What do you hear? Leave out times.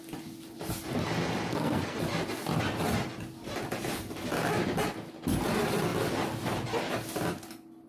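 Cardboard shipping box and its packing being handled: irregular rustling and scraping.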